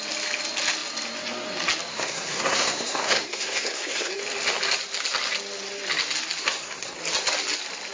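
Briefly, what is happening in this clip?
Vacuum cleaner running over a rug and sucking up crunchy dirt: a motor hum that wavers in pitch under dense crackling and rattling of grit going up the nozzle.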